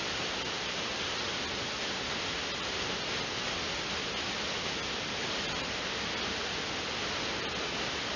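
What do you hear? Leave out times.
Continuous rushing roar of floodwater pouring from an open dam spillway into a river in spate, the dam releasing water during a flood.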